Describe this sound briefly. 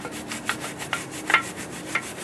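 Brass wire brush scrubbing a cast-iron Ford 5.0 HO V8 engine block, in many quick, uneven scratching strokes.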